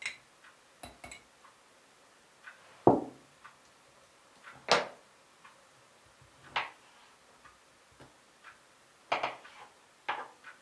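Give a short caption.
Clinks and knocks of a utensil in a glass jar as a salted cucumber is fished out.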